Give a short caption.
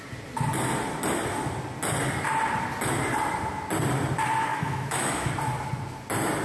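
Table tennis rally.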